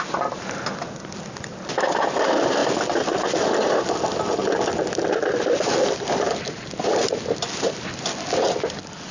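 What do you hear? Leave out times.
Hot charcoal in a small portable grill being shifted about.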